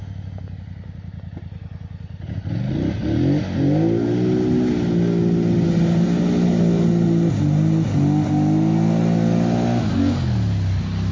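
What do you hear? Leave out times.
2016 Polaris Sportsman 850 ATV's twin-cylinder engine revving up and down over and over as it pulls through deep mud.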